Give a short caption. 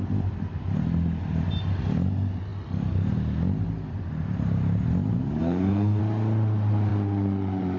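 BMW E36 318i's 1.8-litre four-cylinder engine exhaling through an NDK Pro Twin dual-tip muffler with no resonator, loud as the car pulls away and drives off.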